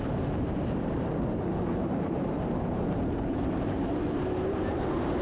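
Pro late model race car's engine running steadily, recorded through a camera mounted on the car; its pitch rises slightly in the second half.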